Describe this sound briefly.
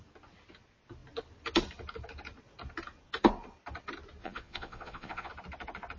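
Typing on a computer keyboard: a few scattered keystrokes.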